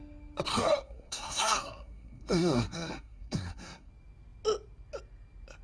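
A man's cries of pain and strain during a fight: a rising yell, a wavering scream, a long cry that falls in pitch, then three short sharp gasps. A low held note of the film score cuts off a little over a second in.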